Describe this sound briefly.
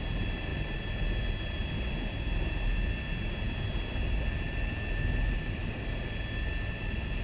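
Tour helicopter running steadily.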